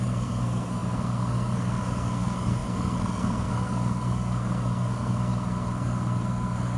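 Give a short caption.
Cessna 182's piston engine and propeller running at steady power in flight, heard from inside the cabin as an unbroken drone.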